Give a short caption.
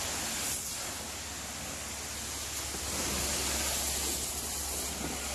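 High-pressure wand at a self-serve car wash spraying water onto a car's body and into its wheel well: a steady hiss of spray that swells and eases as the jet moves over the panels, over a low steady hum.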